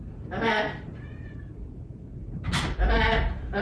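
African grey parrot vocalizing: a run of short pitched cries with a faint thin whistle between the first two. The loudest cry comes a bit under three seconds in, opening with a sharp high squeak.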